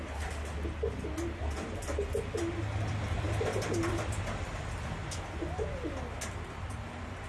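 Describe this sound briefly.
Domestic pigeons cooing over and over in a loft, with a steady low hum beneath and a scattering of sharp light clicks.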